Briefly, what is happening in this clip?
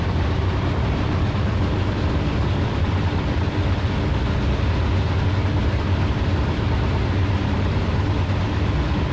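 Drag race car's engine idling loudly and steadily, with no revving.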